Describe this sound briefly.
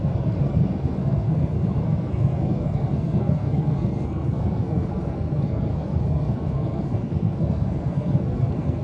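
Steady low rumble of a slow-moving car's engine and tyres heard from inside the cabin.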